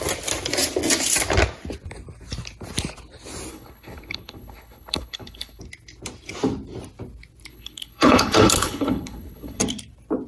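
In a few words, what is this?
handling noise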